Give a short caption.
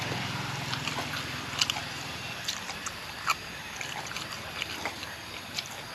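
A person chewing food close to the microphone, with wet mouth clicks and smacks scattered through.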